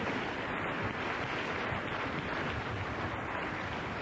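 Studio audience laughing and applauding after a joke.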